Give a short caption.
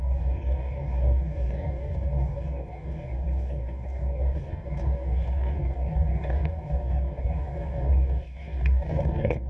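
Fat bike riding over packed snow: a steady low rumble of the ride, with scattered sharp clicks and knocks from bumps in the trail.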